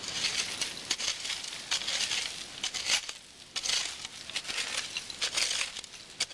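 A stick raking and scraping through dry leaf litter and loose clinker and ash rubble, in repeated gritty strokes with small clicks of stone.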